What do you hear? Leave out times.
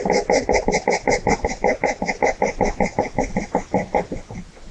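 Ballpoint pen hatching on paper: a few slower, scattered strokes.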